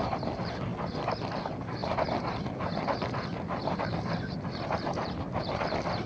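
Spinning reel cranked fast to retrieve line, giving a rapid, uneven clicking rattle from its gears and handle.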